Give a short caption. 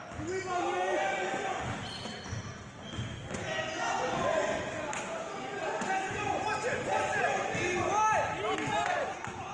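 Basketball game in play in a gym: a ball bouncing on the hardwood floor among players' and spectators' shouts, all echoing in the large hall.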